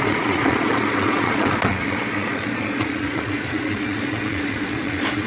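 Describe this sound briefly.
Luxor WM 1042 front-loading washing machine in its softener rinse: the motor hums steadily while water sloshes and laundry tumbles in the turning drum.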